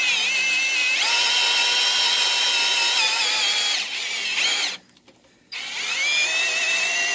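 Cordless drill running a 3/4-inch hole saw through thin-walled aluminium tube, a steady high-pitched whine of the cut. It stops for under a second about five seconds in, then starts again.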